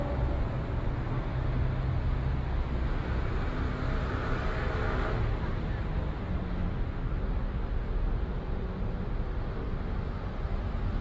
Beitou Station, Taipei City - Walking at the station
Walking at the station, traffic sound, From the station hall to the platform
Beitou District, Taipei City, Taiwan